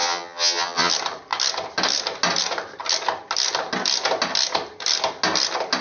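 Hand ratchet on a socket, its pawl clicking in quick repeated back-and-forth strokes as it runs a loosened nut off the motorcycle's swingarm mount bolt.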